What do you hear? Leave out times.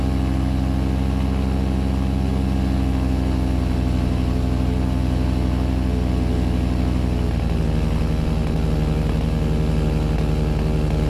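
Paramotor engine running at a steady speed.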